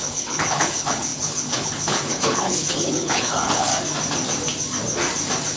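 A broom sweeping a floor in repeated short brushing strokes, over a cricket chirping in a steady, evenly pulsing high trill.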